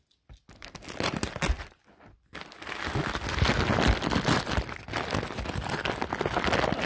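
Cardboard box and plastic packaging being handled and pulled open, crinkling and rustling. A few scattered crackles come first, then steady rustling from about two and a half seconds in.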